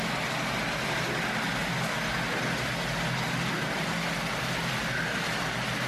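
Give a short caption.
Pool water splashing and churning as two Eurasian otters swim and tussle, over a steady low hum.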